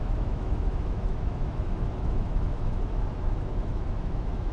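Steady road and engine noise heard inside the cabin of a van driving along a road, low and even throughout.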